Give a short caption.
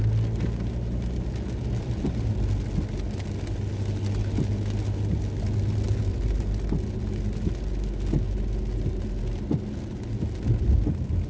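Rain and city traffic.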